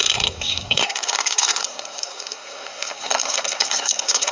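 Ratchet wrench with a 9/16-inch socket clicking in runs while it unscrews the bolts holding the bracket onto a booster pump motor, with a few louder metal clacks in the first half second.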